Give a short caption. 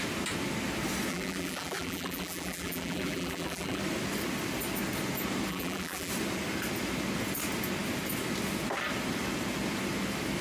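Steady hum of a parked airliner's cabin air system, with a low constant tone underneath, broken by scattered sharp knocks and clacks as luggage is handled and stowed.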